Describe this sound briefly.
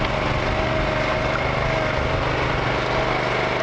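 Gravely Pro-QXT walk-behind tractor with its brush cutter attachment, engine running steadily under power as it is driven across grass.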